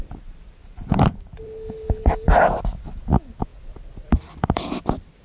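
Clicks, knocks and rubbing of a mobile phone being handled. A short, steady telephone tone sounds for under a second about a second in.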